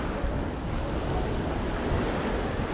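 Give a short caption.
Small sea waves breaking and washing up a pebble beach, a steady surf noise, with wind rumbling on the microphone.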